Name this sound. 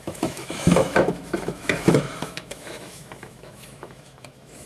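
handling noise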